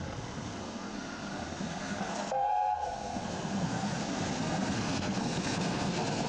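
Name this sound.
steam train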